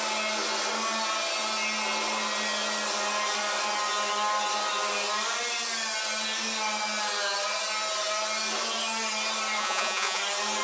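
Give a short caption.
Large angle grinder running against a steel bulkhead plate: a loud, steady, high whine that starts abruptly.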